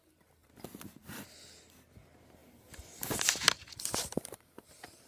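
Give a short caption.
Handling noise from a phone camera being moved and propped up.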